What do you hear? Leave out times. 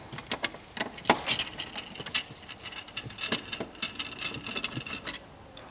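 Hand screwdriver working two small screws out of a laser printer's plastic frame: a long run of small irregular metallic clicks and ticks.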